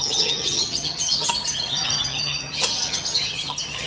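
Small songbirds chirping and twittering, a busy run of short high calls. A single light click sounds a little under three seconds in as the metal-barred cage is handled.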